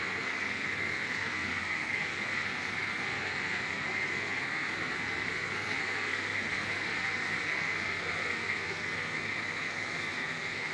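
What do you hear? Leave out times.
Loud, steady machinery noise in a stone workshop, an even hiss-like drone that runs on without breaks or changes.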